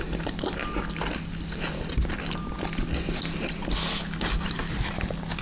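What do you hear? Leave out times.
Close-miked eating: biting into a sweet, juicy persimmon and chewing watermelon. Irregular small clicks of bites and chewing.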